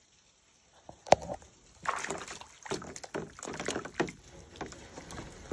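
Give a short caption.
Water sloshing and splashing in a plastic wading pool as a bobcat paws at floating bath toys, in irregular bursts with a few sharp knocks.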